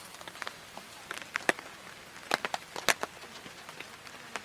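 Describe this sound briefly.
Charcoal in a small grill crackling.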